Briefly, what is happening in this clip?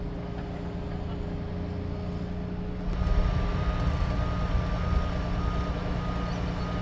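Heavy diesel engine of a Liebherr crawler dozer running steadily under load as it pushes sand.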